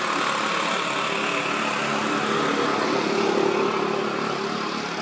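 A motor vehicle's engine running with a steady hum, swelling slightly and easing off near the end.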